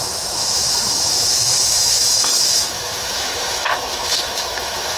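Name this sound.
spray can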